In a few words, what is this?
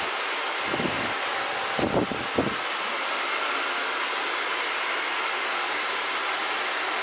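hair dryer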